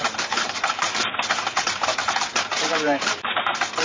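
Wooden well pulley turning under a rope hauled by a camel, a continuous fast rattling clatter of wood on wood. A brief voice-like call about three seconds in.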